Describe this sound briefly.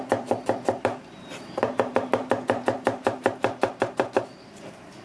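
Large kitchen knife slicing red shallots on a plastic cutting board.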